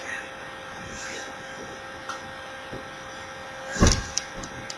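Steady electrical hum with a few faint clicks and rustles of someone moving about, and one thump about four seconds in.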